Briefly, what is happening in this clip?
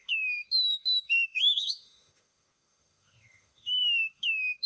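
Oriental magpie-robin singing.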